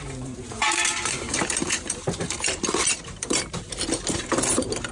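Old metal hand tools (pliers, wrenches, files, a bicycle chain) clinking and clattering against each other as a hand rummages through them in a plastic crate. The sound is a run of irregular sharp clinks and knocks, with the loudest clatter about a second in.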